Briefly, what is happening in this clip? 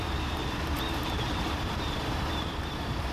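CSX diesel freight locomotives running, a steady deep rumble with a faint high whine that comes and goes.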